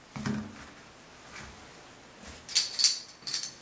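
Handling noise of aluminium escape hooks and rope: a soft rustle about half a second in, then a quick run of short, sharp clicks and taps near the end as the hooks are set down and moved on a carpet.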